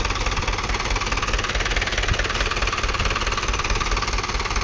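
Diesel tractor engine running steadily at low revs.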